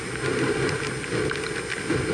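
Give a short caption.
Hurricane-force wind with rain, gusting and buffeting the microphone in a continuous rush.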